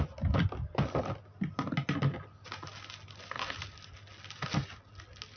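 Toy packaging being handled: irregular crinkling and rustling of boxes and wrapping, loudest right at the start.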